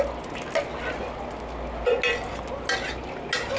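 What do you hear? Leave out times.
Metal spoon scraping and knocking cooked rice out of an enamel pot into a metal sieve, with about eight sharp clinks of metal on the pot's rim and the sieve spread through.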